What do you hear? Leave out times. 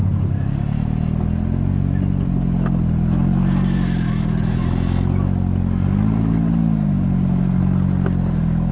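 Rock-crawling buggy's engine running at low revs, pitch rising and falling again and again as the throttle is worked over the rocks.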